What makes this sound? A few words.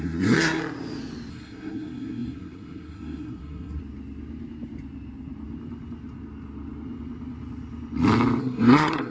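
car engine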